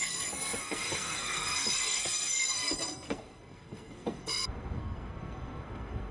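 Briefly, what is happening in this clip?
Class 170 Turbostar diesel multiple unit with its engines running under power, a strong steady note.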